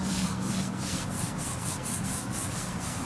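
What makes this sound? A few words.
fur rubbing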